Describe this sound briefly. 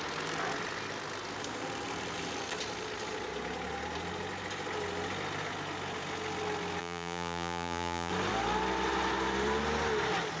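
Mercedes Unimog 404 trial truck's engine working at low revs as it crawls over rough ground, its pitch rising and falling with the throttle.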